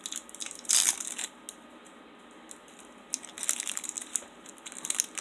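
Clear plastic wrapper of a sticky fruit nougat bar crinkling as it is worked open, in irregular bursts with a lull of a second or so near the middle.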